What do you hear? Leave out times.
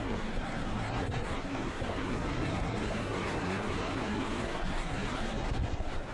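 Loud, steady rush of wind on the microphone mixed with waves and surf.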